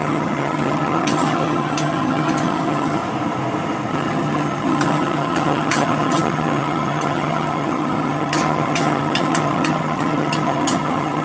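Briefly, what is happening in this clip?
Metal spatula clinking and scraping against an aluminium wok during stirring.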